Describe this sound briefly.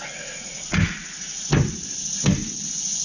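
Repeated hammer blows on the steel split lock ring of a Dayton-style truck wheel as it is driven down under the rim's lip.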